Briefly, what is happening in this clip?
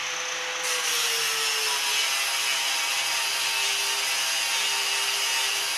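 Angle grinder running on the steel shell of a water-heater tank, grinding off the black paint down to bare metal. The grinding hiss drops out a few times as the disc comes off the metal, and the motor's pitch rises a little each time.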